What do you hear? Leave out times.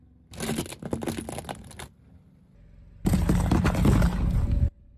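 Car tyre rolling over and crushing objects, one after another.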